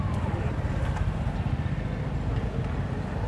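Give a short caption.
Street-market ambience: a steady rumble of road traffic under a low murmur of voices.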